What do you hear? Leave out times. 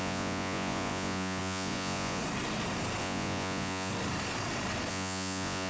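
Airbus H135 trauma helicopter running on the ground with its main rotor turning. Its steady turbine and rotor noise carries a few thin, high whining tones and does not change.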